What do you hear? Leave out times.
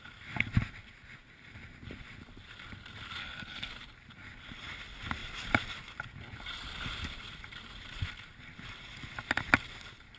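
Skis scraping and hissing over packed snow through a run of mogul turns, with irregular sharp knocks and clicks as the skis hit the bumps.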